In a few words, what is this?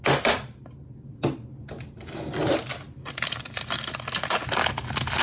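cellophane wrapper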